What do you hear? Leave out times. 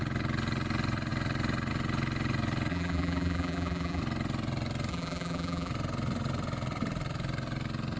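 A two-wheel walk-behind hand tractor's engine running steadily as it works through a rice field.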